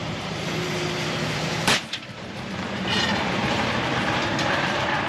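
Loaded tanker rig running past with its engine note rising as it nears, then one loud, sharp bang about two seconds in as both right-side X One trailer tires are blown out by explosive charges. After the bang, a steady rushing noise as the trailer rolls on the blown, flat tires.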